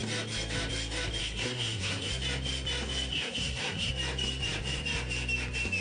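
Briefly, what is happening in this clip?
Hacksaw cutting through an M6 threaded rod: quick, even back-and-forth strokes, with a high ringing tone that slowly falls in pitch as the cut goes on.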